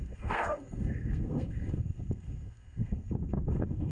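A small dog gives one short bark about half a second in, over a steady low rumble.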